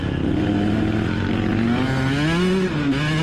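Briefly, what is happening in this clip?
Dirt bike engine heard from on board, revving up and down over and over as the rider works the throttle and gears around a motocross track.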